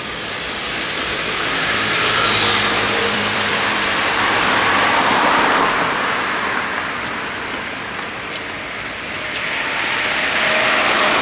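Passing road traffic: vehicles go by unseen, the engine and road noise swelling and fading twice, loudest about five and a half seconds in and again near the end.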